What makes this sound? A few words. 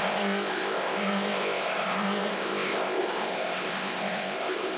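tractor engine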